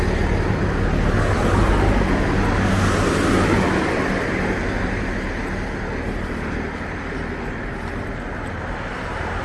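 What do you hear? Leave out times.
Cars driving past on a road.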